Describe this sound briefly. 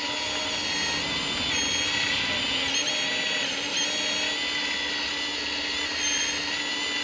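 Electric-driven hydraulic pump of a Kabolite 336 RC hydraulic excavator whining steadily, the high whine wavering up and down as the boom and bucket are worked.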